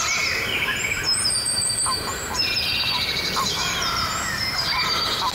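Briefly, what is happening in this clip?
Breeding chorus of pond frogs: many short clucking calls overlapping continuously, with higher chirping calls above them.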